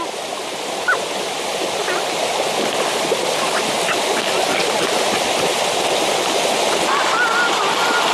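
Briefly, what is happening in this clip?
Shallow river flowing over stones, a steady rushing hiss.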